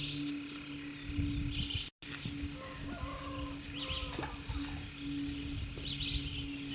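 Open-air lakeside ambience: wind rumbling on the phone's microphone, with distant birds chirping in short calls a few times and a steady low hum underneath. The sound cuts out completely for a moment about one and a half seconds in.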